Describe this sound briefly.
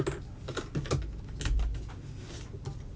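Jigsaw puzzle pieces being handled, picked up and set down on a wooden tabletop: a run of light, irregular clicks and taps.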